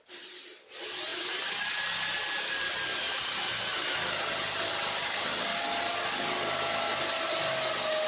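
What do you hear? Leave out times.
Power drill with a spade bit boring into a wooden board.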